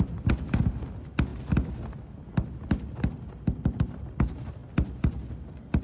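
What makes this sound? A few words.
fireworks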